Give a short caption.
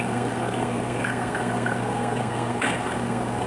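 Pen drawing on paper on a clipboard: faint short scratching strokes over a steady background hum.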